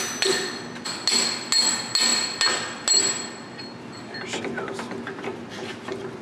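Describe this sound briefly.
Hammer striking a steel punch to drive a pin out of a planter's two-point hitch.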